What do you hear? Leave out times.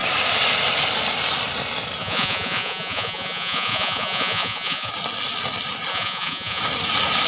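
Coconut worms frying in hot oil in a pan over an open wood fire, a loud steady sizzle with flames flaring off the pan.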